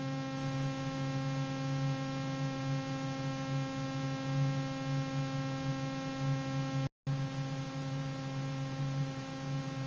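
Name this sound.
hum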